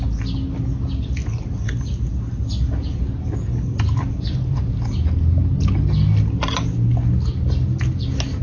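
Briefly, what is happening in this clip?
A man chewing a mouthful of raw beef and liver dipped in chili sauce: soft, wet chewing with many small smacking clicks of the lips and tongue.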